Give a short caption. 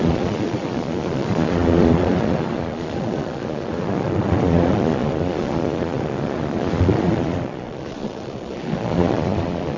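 Sea waves breaking and washing over a rocky shore.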